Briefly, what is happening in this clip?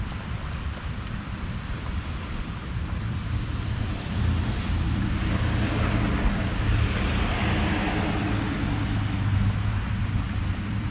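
Steady heavy rain falling on a lawn, hedges and trees.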